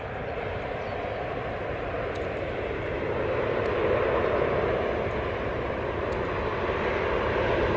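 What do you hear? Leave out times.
Class 37 diesel locomotive's English Electric V12 engine working as it runs past with a saloon coach, heard from a distance.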